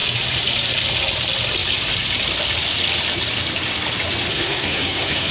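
Small artificial rock fountain: water trickling and splashing steadily down its stone tiers into the basin.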